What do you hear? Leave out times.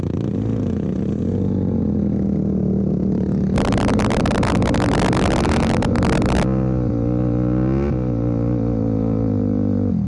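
Hybrid Yamaha YFZ250F quad engine running under the rider.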